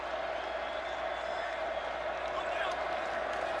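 Stadium crowd noise: a steady roar of many voices from a large football crowd.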